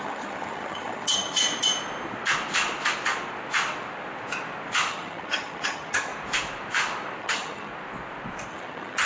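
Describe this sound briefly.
Irregular sharp clicks and light ringing taps over a steady low hiss.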